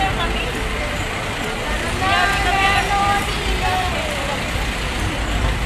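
Steady low rumble of road traffic and vehicles, with people's voices talking nearby; one voice is clearest from about two seconds in to past the middle.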